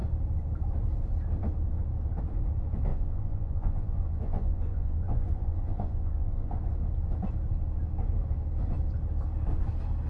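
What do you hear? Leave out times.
Onboard running sound of a KiHa 48 500-series diesel railcar: a steady low diesel engine drone under wheel-on-rail noise, with scattered clicks from the wheels over rail joints.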